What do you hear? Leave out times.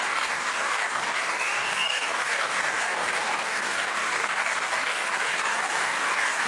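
Audience applauding loudly and steadily, breaking out suddenly as the orchestra's last note dies away. Three short high tones rise briefly over the clapping.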